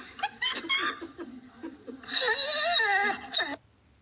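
A person laughing and giggling in a high, wavering voice, ending in a short sharp click.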